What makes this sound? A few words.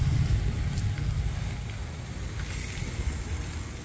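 grill sizzle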